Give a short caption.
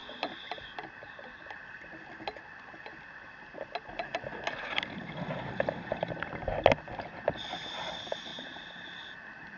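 Underwater sound of a scuba diver breathing through a regulator.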